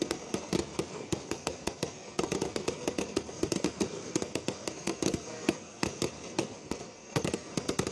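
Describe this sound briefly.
Aerial fireworks display: a dense, continuous barrage of shell bursts and crackling reports.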